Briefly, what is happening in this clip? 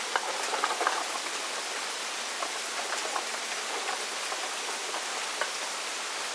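Steady rain falling on wet pavement, with scattered short drip-like ticks.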